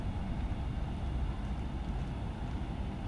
Meljska cesta, Maribor, Slovenia - corners for one minute
one minut for this corner: Meljska cesta 66